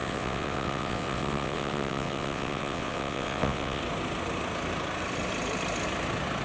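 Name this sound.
car engine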